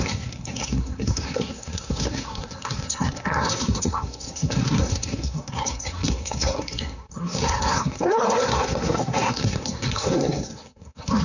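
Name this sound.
dog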